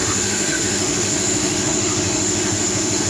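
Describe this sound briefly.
T 36 band sawmill running and ripping sengon (albizia) logs lengthwise.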